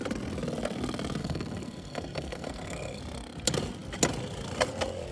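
Two Beyblade X tops, Viper Tail and Hells Chain, spinning against each other in a plastic stadium: a steady whirring, grinding rattle. It is broken by sharp clacks of the tops colliding, about three and a half seconds in and again half a second and a second later.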